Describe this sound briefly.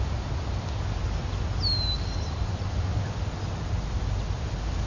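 Library forest ambience.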